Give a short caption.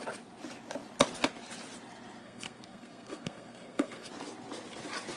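Hands handling packing material in a styrofoam-lined cardboard box: quiet, scattered rustling of crumpled newspaper and small clicks and creaks of foam.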